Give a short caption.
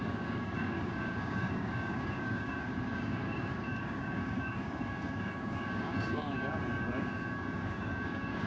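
Freight train of double-stacked shipping containers running past, a steady rumble with scattered sharp clicks from the wheels and several steady high tones held over it throughout.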